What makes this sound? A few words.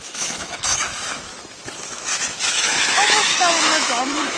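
skis on snow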